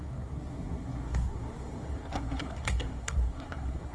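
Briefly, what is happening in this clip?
Typing on a computer keyboard: three quick bursts of keystrokes, with scattered single key clicks in between.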